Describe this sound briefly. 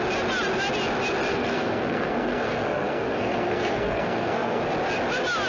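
A pack of dirt-track stock cars racing together, their engines making a loud, steady, dense din with no single car standing out.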